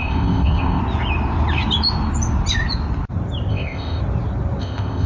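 Small birds chirping, a run of short high calls that thin out after about three seconds, over a steady low rumble. The sound drops out for an instant just past halfway.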